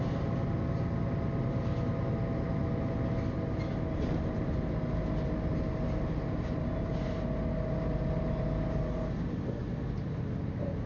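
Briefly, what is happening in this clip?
Diesel engine of a MAN NG 262 articulated bus running, its pitch shifting down and up as the bus changes speed.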